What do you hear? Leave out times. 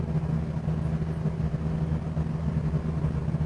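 A steady low hum runs on unchanged.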